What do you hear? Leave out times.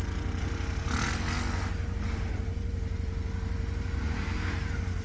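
ATV engine running steadily.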